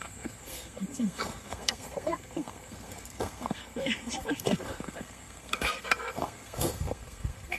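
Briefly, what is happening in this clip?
Scattered light clicks and scrapes of metal tongs against a cooking pan as instant noodles are stirred in their black-bean sauce, with a few brief bits of voice.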